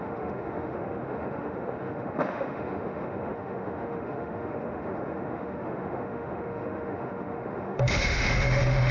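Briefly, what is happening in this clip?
Tank engine running steadily from the turret roof.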